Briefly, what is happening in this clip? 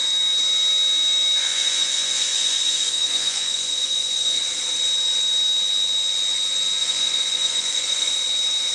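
Leadwell V-50L vertical machining centre milling metal parts under flood coolant: a steady high-pitched spindle and cutter whine over a constant hiss of cutting and coolant.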